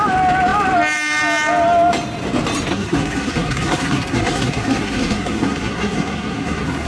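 Argo express passenger coaches passing close by, a steady rumble with wheels clattering over rail joints. About half a second in, a horn sounds one steady blast lasting about a second. A wavering pitched sound is heard at the very start.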